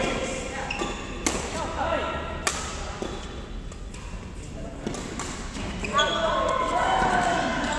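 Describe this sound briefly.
Badminton rackets striking a shuttlecock during doubles rallies: sharp cracks at irregular intervals, echoing in a sports hall, with voices of players and onlookers talking throughout.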